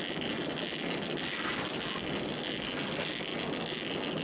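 Steady hiss of water and wind around a small drifting boat, with the faint scraping of a fishing reel being wound as a fish is played in.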